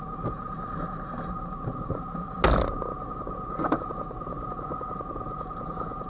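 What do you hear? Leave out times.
A steady high-pitched electrical whine over a low hum.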